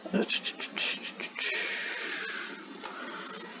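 Brief mumbled voice sounds, then a long breathy exhale that fades out over about a second and a half.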